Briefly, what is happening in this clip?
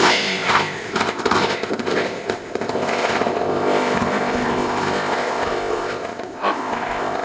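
Bultaco TSS 350 two-stroke single-cylinder racing engine being revved: a run of quick throttle blips rising and falling in pitch.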